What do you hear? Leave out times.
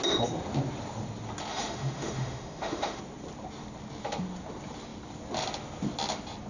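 A quiet room with a few scattered light clicks and taps.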